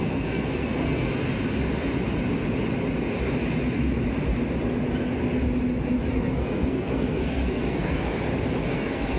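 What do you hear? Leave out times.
Electric multiple unit pulling out of an underground station platform.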